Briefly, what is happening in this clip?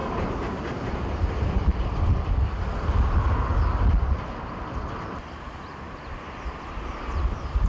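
Wind buffeting the microphone outdoors.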